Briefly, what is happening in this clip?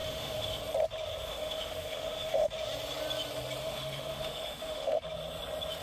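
Electric drive motors and gearboxes of an RC toy bulldozer whirring steadily as it crawls on its tracks, pushing gravel with its blade.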